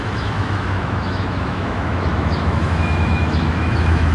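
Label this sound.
locomotive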